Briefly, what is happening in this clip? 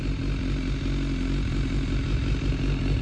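BMW S1000R's inline-four engine idling steadily through a full Arrow exhaust with an Akrapovic carbon silencer.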